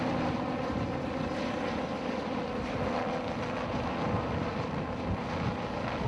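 A steady engine drone with a low hum, and wind noise on the microphone.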